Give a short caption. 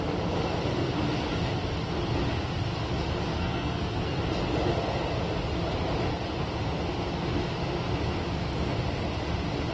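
Keio 7000 series commuter train running at speed, heard from inside the passenger car.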